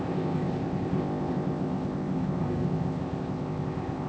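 Speedboat engine running steadily at speed. It makes a constant, even drone with a rushing noise over it that does not rise or fall.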